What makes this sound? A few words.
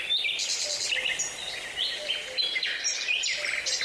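goat, bison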